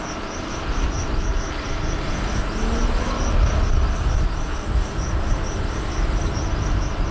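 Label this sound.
wheel loader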